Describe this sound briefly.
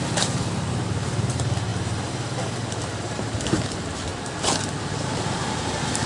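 A steady low mechanical hum, with a few sharp clicks and rustles as a small cardboard box is opened by hand.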